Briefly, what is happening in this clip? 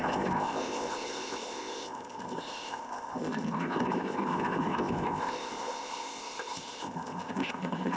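Scuba diver breathing through a regulator underwater: a short hiss on each inhale.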